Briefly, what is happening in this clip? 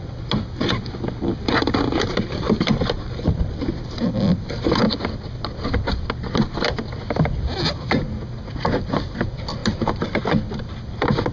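Irregular clicks, taps and rubbing of a hand working the plastic retaining clips of a car's cowl cover under the windshield.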